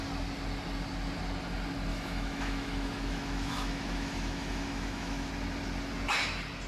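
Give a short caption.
Tracked excavator's diesel engine running steadily with a low, even hum.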